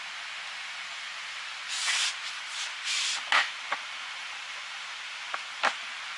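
Two loud sharp clicks about two seconds apart and a few fainter ones, with soft rustling just before the first, over a steady hiss.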